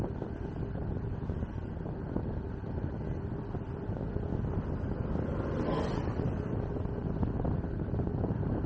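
Wind buffeting the microphone while riding an electric bicycle uphill, a steady low rush. About five and a half seconds in, an oncoming coach bus passes close by with a brief swell of engine and tyre noise.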